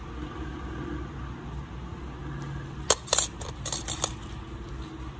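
Steel pedicure tools clinking against each other, a quick cluster of five or six sharp metallic clicks about three seconds in, as the thin probe is exchanged for a pair of nail nippers. A steady low hum runs underneath.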